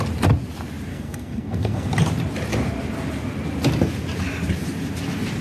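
Passenger train carriage: a steady low rumble with scattered clicks and knocks.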